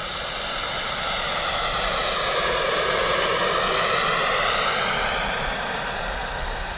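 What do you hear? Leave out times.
Large radio-controlled scale SA 315B Lama helicopter with a small gas-turbine engine, flying: a steady high turbine whistle over the drone of engine and rotor.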